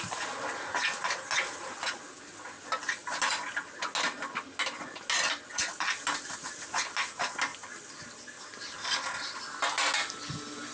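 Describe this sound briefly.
A flat metal spatula scraping and clacking against a metal kadai as diced potatoes and onions are stirred and turned, in irregular strokes.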